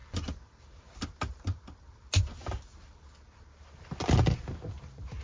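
Scattered clicks and knocks of a gear-boot's hard plastic trim frame being handled and pressed into a car's centre console, with light rustling of the boot material; a sharp click about two seconds in and the loudest knock about four seconds in.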